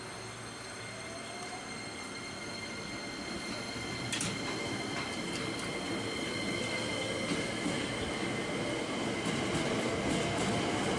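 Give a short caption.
Hankyu Railway electric train running along the platform.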